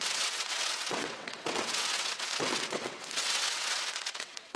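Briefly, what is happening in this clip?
Fireworks display firing in a continuous barrage.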